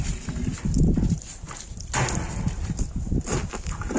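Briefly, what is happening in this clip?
Goats bleating now and then, with footsteps in snow and a plastic tub being handled.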